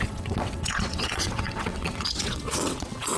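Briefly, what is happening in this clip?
Close-miked eating: a person slurping long sauce-coated noodles and chewing, with wet smacking and clicking mouth sounds.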